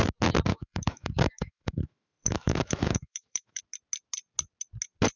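Hard white chalk-like sticks being bitten and chewed close to the microphone: a run of sharp crunches, then from about two and a half seconds in lighter clicking chews about three a second, with one more loud crunch near the end.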